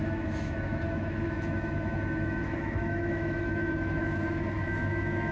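Inside a ScotRail Class 334 Juniper electric multiple unit under way: a steady rumble from the running gear with a constant whine of several steady tones over it.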